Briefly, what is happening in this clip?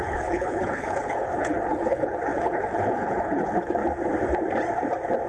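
Steady, muffled underwater noise of pool water as heard by a camera submerged on the pool floor, with a few faint clicks.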